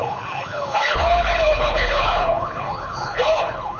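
Police car siren sounding in quick rising and falling sweeps, over the voices of a crowd.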